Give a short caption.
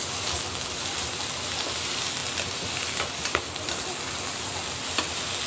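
Root vegetables, onion and konjac sizzling as they are stir-fried in a frying pan, with a wooden spatula clacking against the pan now and then.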